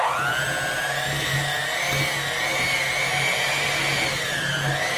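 Electric hand mixer running, its beaters working flour into thick peanut butter cookie dough in a glass bowl. The motor whine starts just after the beginning, rises quickly, holds steady, and sags in pitch a couple of times near the end before it stops.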